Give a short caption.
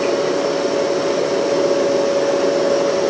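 Compressor of an Alpicool portable car fridge (the unbranded, Chinese-made German-technology type) running, a steady hum with one clear held tone over an even rushing noise.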